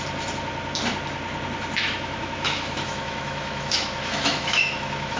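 An engine idling steadily, with a handful of sharp clinks and knocks as a steel pry bar levers up cut pieces of concrete slab.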